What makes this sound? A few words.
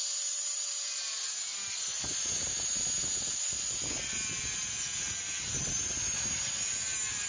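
angle grinder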